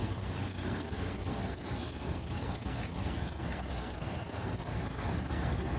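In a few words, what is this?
cricket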